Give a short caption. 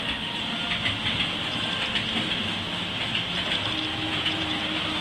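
OO-gauge model train running on the layout: a steady whir with a rapid clicking of wheels over the rail joints.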